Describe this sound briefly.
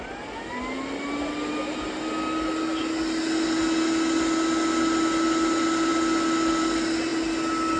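Gutrend Vision 730 robot vacuum starting a cleaning run.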